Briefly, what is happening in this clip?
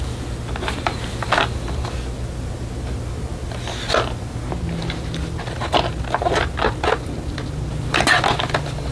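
Unboxing sounds: scattered sharp clicks and taps of a clear plastic AirPods case and its cardboard box being handled.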